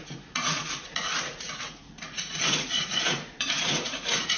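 A putty knife scraping and prying soaked, crumbling drywall out of the bottom of a wall corner. The scraping comes in several rough strokes with short pauses between them.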